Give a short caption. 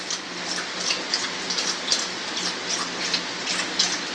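A dog with its muzzle in a stainless steel bowl, making a run of quick, irregular wet clicks and smacks as it eats or laps, over a faint steady low hum.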